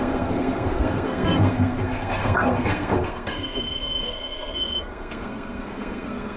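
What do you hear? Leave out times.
Electric centrifugal honey extractor spinning frames of comb, a steady mechanical rumble with rattles and clicks.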